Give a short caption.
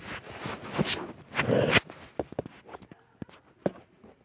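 Phone handling noise: the microphone rubs and bumps against skin and clothing, with three loud scuffs and rustles.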